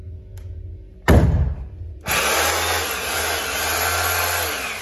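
Senkan 650 W rotary hammer drill switched on in a short burst about one and a half seconds in, then run for about three seconds with its motor speed rising and falling under the trigger; it stops and starts again near the end.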